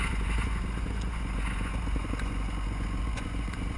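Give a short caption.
Honda supermoto motorcycle engine heard from a bike-mounted camera.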